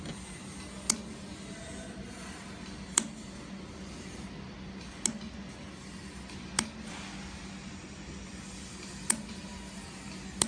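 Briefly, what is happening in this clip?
Handheld fiber laser welding machine at work.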